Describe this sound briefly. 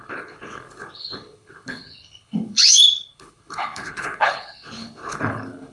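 Female canary calling.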